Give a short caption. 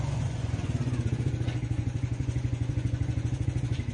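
Small ATV engine running steadily close by as the quad drives past, with an even pulsing beat.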